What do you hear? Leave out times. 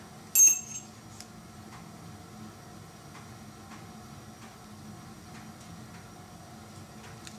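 Light hammer taps on metal, tapping around the air pump's newly fitted clutch to seat it fully.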